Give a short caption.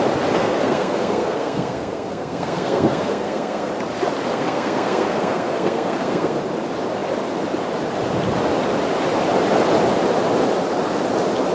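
Atlantic surf breaking against granite boulders and washing back, a continuous rush that swells and ebbs with each wave.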